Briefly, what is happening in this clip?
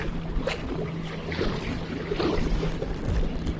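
Small waves slapping and splashing against a plastic kayak hull.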